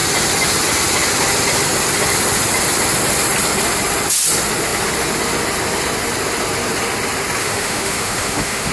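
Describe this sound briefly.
A diesel locomotive hauling passenger coaches passes close by, a steady rumble of engine and wheels on the rails that grows slowly louder as the coaches roll past.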